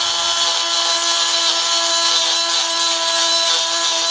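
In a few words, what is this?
rotary tool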